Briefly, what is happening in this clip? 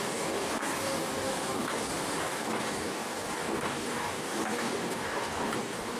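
Inside the cab of a Scania K360-engined coach driving in heavy rain: a steady rush of tyre, rain and engine noise.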